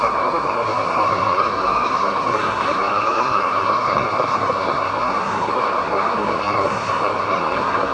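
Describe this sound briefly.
Radio-controlled scale Volvo wheel loader's electric motors and hydraulic pump whining steadily, the pitch rising and falling as it moves and works its bucket.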